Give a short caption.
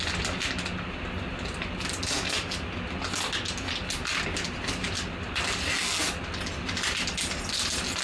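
Foil wrapper of a trading-card pack crinkling and tearing as it is opened by hand, with the rustle of a card in a clear plastic holder being pulled out and handled.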